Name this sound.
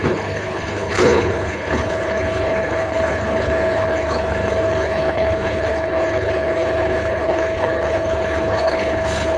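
milling machine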